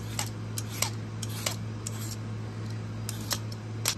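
A vegetable peeler scraping down celery stalks on a cutting board to strip off the stringy fibres: a run of short, crisp scrapes and clicks, about eight in all, over a steady low hum.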